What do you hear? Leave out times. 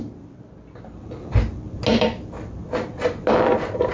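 Steel hand tools clinking against a bicycle's bottom bracket while its nut is loosened and unscrewed.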